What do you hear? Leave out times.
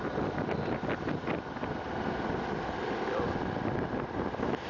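Wind buffeting the microphone over the rush of water along a sailboat's hull as it moves through choppy sea.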